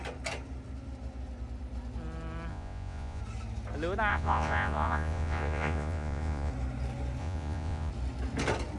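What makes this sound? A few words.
excavator engine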